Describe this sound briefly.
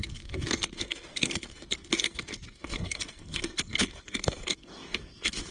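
Rattling and jangling of metal collar hardware right at a collar-mounted camera as a Weimaraner moves along, with the jostling knocks of the camera mount and paws on gravel. It is a constant, irregular clatter of quick clicks and knocks with no break.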